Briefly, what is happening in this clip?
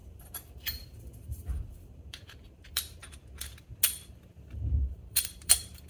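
Scattered light clicks and clinks of small hardware being handled.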